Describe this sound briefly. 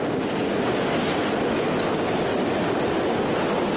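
Freight train of autorack cars rolling past close by: a steady rumble of steel wheels on the rails, with clicking over the rail joints.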